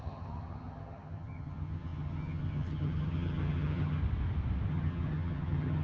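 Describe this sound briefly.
Boeing 737-800 airliner, with CFM56 turbofans, passing low overhead on final approach.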